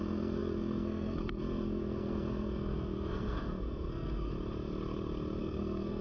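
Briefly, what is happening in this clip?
Off-road vehicle engine running continuously under way, its pitch dipping and climbing again a few times as the throttle eases and opens, over a heavy low rumble.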